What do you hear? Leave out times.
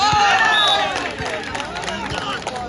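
Volleyball being struck.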